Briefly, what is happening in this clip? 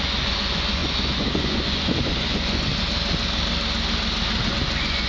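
EMD GR12 diesel-electric locomotive's two-stroke diesel engine running at a steady, even beat as it pulls a local passenger train slowly out of the station, under a steady high hiss.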